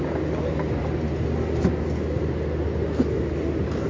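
Go-kart engine running with a steady low hum, a few light knocks and clicks on top.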